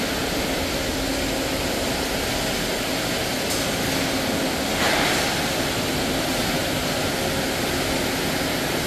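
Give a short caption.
Food-processing plant machinery running: a steady hum with a few light knocks.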